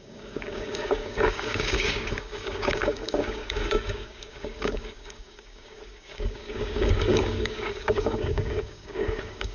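Muffled water movement of a spearfisher moving underwater, with a low rumble and scattered sharp clicks and knocks, in two spells of a few seconds each.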